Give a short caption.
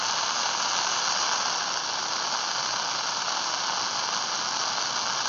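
Shortwave receiver tuned to 14263 kHz, putting out steady static hiss with no station audible.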